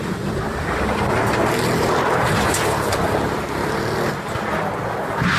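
Car engine revving hard as the car drifts on loose dirt, its spinning tyres throwing up dirt and gravel in a steady rushing noise that swells midway. A short, sudden loud burst comes near the end.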